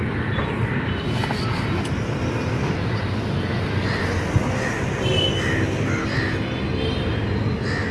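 Crows cawing repeatedly, many short calls, over steady outdoor background noise.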